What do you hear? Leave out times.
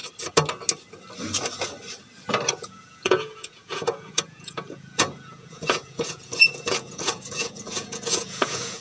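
Screwdriver working the screws of a plastic terminal block: irregular metallic clicks and short scrapes of the blade in the screw heads.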